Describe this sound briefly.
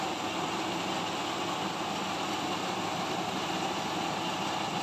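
Belt-driven rice milling machine running steadily, a constant mechanical drone with a dense rushing noise over it, as it strips the chaff from the rice.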